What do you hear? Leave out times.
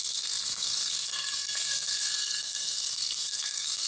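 Hot oil sizzling in a stainless steel pot as diced red onion is cut straight into it: a steady high hiss with scattered sharp clicks.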